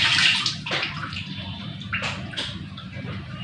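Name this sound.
water tap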